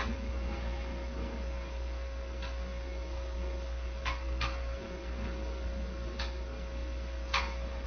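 Steady low hum with a faint steady high tone over it, and a handful of light clicks at irregular intervals of one to two seconds.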